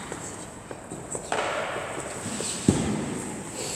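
Children moving about on a sports-hall floor: soft footsteps and scuffs, with one sharp knock about three seconds in.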